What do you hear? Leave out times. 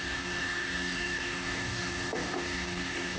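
Steady fan hum with several constant tones, and a handful of light clicks as a 3D-printed plastic part is handled.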